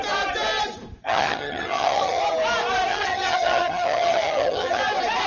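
A man and a woman praying aloud at the same time, loud and fervent, their voices overlapping. One voice holds a long drawn-out cry through the middle, after a brief drop about half a second in.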